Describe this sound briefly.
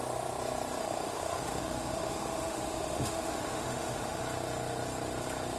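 Small engine of a Wolf-Garten ride-on garden tractor, used as a snow plough, running steadily.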